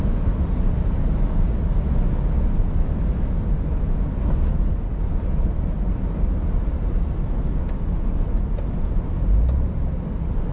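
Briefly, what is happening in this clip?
Scania S500 truck's 13-litre six-cylinder diesel engine running under way, with tyre and road noise: a steady low rumble.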